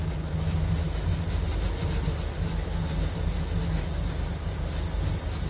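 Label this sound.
brush scrubbing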